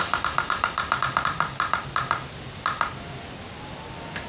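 Cytem Sound-10 Bluetooth speaker's front buttons pressed in quick succession, giving a fast run of short sharp clicking beeps, about seven a second for some two seconds, then two more a moment later.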